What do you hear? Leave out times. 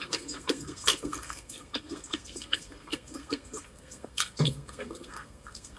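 Close-miked chewing of skewered fried meat: irregular wet mouth clicks and smacks as the food is chewed.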